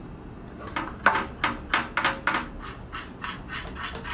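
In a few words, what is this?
spoon stirring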